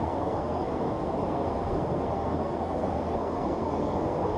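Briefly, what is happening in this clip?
Steady rush of a shallow river's current flowing over rocks, heard as an even, muffled low noise with no breaks.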